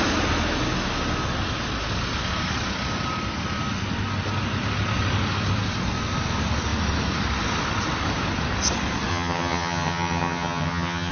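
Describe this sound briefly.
Road traffic: low, steady engine rumble.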